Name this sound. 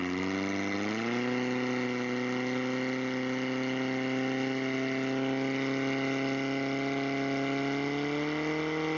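fire pump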